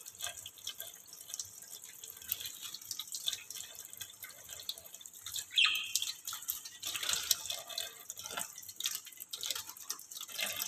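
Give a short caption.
Thin stream of water from a kitchen faucet running onto a wire birdcage and into a stainless-steel sink, splattering and dripping steadily, with a few louder splashes standing out.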